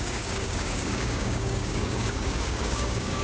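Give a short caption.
A boat's engine running with a steady low hum, mixed with water noise and wind on the microphone.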